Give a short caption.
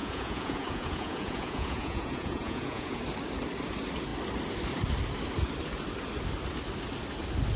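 Water pouring steadily down an apartment complex's artificial rock waterfall into its pond, a continuous even rush of falling water.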